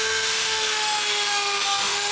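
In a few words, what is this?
router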